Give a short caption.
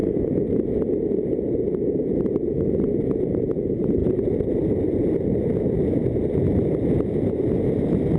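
A car driving along a narrow road, heard from a camera mounted on its bonnet.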